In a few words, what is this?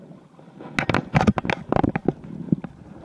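water splash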